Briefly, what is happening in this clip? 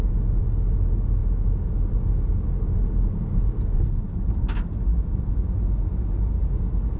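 Steady low road and engine rumble heard from inside a van's cab while driving slowly in traffic behind lorries.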